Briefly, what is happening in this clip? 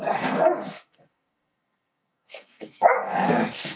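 A husky and a black-and-tan dog barking at each other in a play fight.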